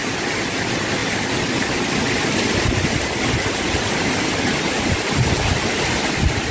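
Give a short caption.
Heavy monsoon rain pouring steadily, with strong gusts of wind buffeting the microphone in low, uneven rumbles.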